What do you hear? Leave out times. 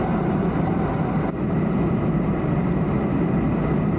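Cabin noise of a Boeing 747-400 in cruise: a steady, loud rush of airflow and engine drone with a faint high steady whine over it.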